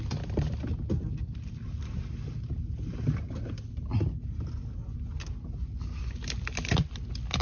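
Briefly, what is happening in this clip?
A crab-catching hook rod probing a muddy crab burrow among tree roots, making scattered clicks and scrapes.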